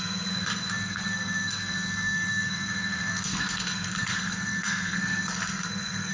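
Electric screw oil press running while cold-pressing baobab seeds: a steady motor hum with a few high, even whining tones, and scattered irregular clicks. The sound drops out briefly near the start.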